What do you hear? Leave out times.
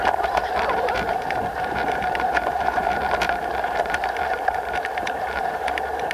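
Mountain bike rolling over a rough dirt trail, picked up by a bike-mounted camera: a steady drone with a low rumble, broken by frequent clicks, knocks and rattles as the bike bumps over stones.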